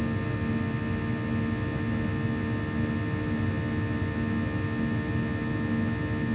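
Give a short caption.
Cabin noise of a Boeing 737-800 shortly after takeoff, heard by the wing: its CFM56-7B jet engines give a steady, loud drone with several steady hum tones, one of them pulsing slowly and regularly.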